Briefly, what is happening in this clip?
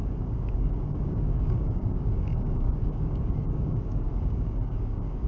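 A car driving at road speed, heard from inside the cabin: a steady low rumble of tyres and engine.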